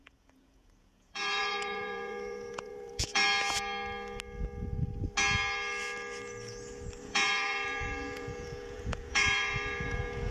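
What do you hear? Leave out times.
Church bell tuned to G sharp, tolled by its hammer to strike the hour.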